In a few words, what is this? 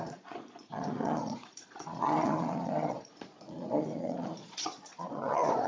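dog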